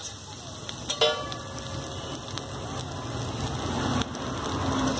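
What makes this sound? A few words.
spatula on griddle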